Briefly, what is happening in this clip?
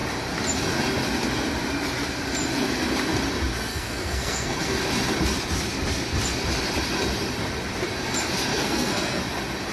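Freight train cars rolling past at close range, steel wheels on the rail making a steady rumble with rhythmic clacking.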